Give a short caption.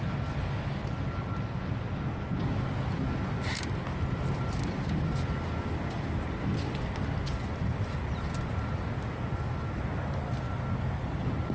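Steady low rumble of distant quarry trucks and machinery, with a faint short high beep repeating through it. Scattered metallic clicks and rattles from the catch pole's cable noose and the trap chain as the trapped coyote is noosed.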